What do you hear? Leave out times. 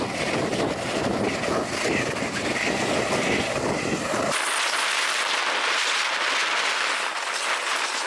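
Kick scooter wheels rolling fast over pavement with wind on the microphone: a steady rough rumble with scattered clicks.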